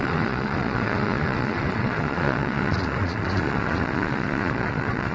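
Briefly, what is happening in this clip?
NYC Subway R160 train running through a tunnel, heard from inside the front car: a steady rumble and rush of wheels on rail and air in the tunnel.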